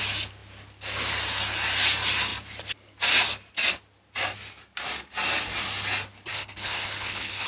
Sound effects > Objects / House appliances
insect repellent spraying
Various sprays of insect repellent from nearly exhaust can at a distance od 10-15 centimeters. The spray is close to the skin and can be used to mimic hairspray, spray paint o similar pressurized or compressed cans.
hair, spraying, air, aerosol, pressure, repellent, spray, hairspray, insect, appliances, paint, can, deodorant, spraycan